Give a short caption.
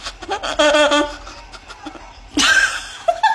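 A woman laughing in several bursts, over a faint low steady hum.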